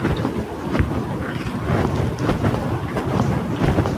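Footsteps on dry dirt and leaf litter: a few soft, irregular crunches over a low, steady rumble.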